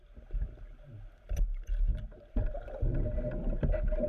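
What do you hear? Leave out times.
Underwater bubbling and churning water heard through a submerged camera.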